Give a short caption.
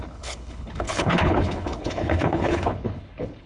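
Clicks and knocks of a 10 mm socket tool working the screws out of a Jeep Wrangler JK's plastic inner front fender.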